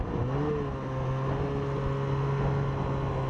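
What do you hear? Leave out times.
Two-stroke snowmobile engine running at a steady cruising speed, heard from on board the sled.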